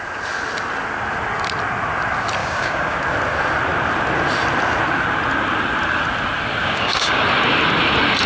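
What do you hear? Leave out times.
A Boeing 737-800's CFM56-7B jet engines during the landing roll.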